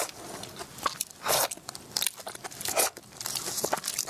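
Close-miked biting and chewing of a whole shell-on prawn: irregular sharp crunches of shell, loud right at the start and again about one and a half seconds in and near three seconds, with quieter crackling chews between.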